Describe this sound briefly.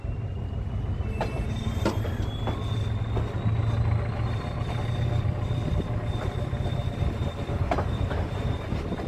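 Regional passenger train hauled by an SU42 diesel locomotive pulling away and gathering speed.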